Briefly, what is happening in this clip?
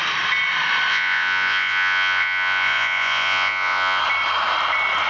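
HO scale model train rolling past close by, its diesel locomotives and a line of refrigerator cars giving a steady whir of wheels on track.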